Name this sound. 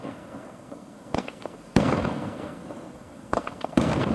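fireworks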